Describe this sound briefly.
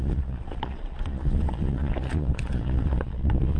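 Wind buffeting an action camera's microphone as a mountain bike rides down a rough dirt trail, with the bike rattling and knocking over bumps throughout.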